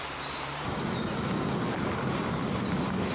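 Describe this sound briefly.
Wild birds singing over a steady background noise.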